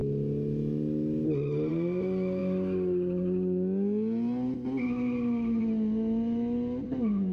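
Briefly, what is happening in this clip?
A Honda Civic's four-cylinder engine at full throttle, accelerating down a drag strip.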